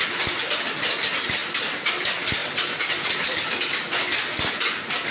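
Power loom weaving cloth: a fast, steady mechanical clatter as the sley beats up each pick, with an occasional deeper thump.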